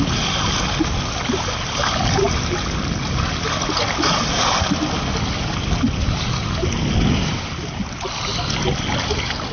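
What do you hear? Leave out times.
Small waves lapping and splashing against a rocky lakeshore, with wind rumbling on the microphone.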